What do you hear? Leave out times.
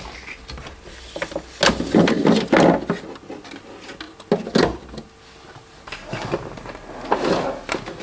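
Hands handling a plastic power-supply unit and its cable and fitting it into a plastic holder: irregular plastic clicks, knocks and rubbing.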